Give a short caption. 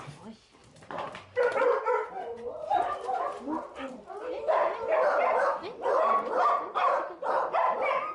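Several dogs barking and yipping almost without a break, with a person's voice mixed in.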